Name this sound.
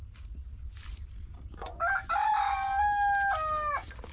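rooster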